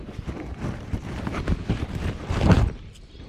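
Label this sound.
fish splashing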